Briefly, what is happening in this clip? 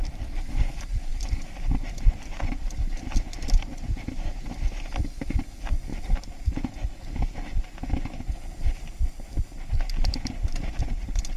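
Mountain bike rolling over a rough, stony dirt trail: a dense, irregular clatter of knocks and rattles from the bike jolting over the ground, over a steady low rumble.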